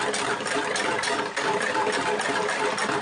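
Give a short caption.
Wire balloon whisk beating egg yolks in a stainless steel bowl: a fast, continuous rattle and clicking of wires against the metal. The yolks are kept moving while hot cream is added, tempering them so they don't curdle.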